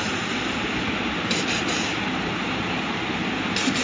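A steady hiss, with a few light clicks and rattles of plastic Lego bricks being handled and moved over a stone floor about one and a half seconds in and near the end.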